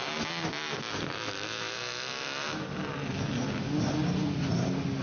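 Engines and exhausts of old lowered Japanese cars driving slowly out one after another. From about three seconds in, a low engine drone grows louder as the next car pulls past.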